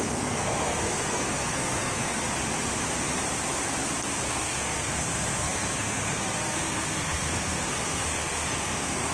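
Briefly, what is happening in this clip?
Steady rush of river water spilling over a low dam's weir and churning into foam below it, with a few gentle swells in level.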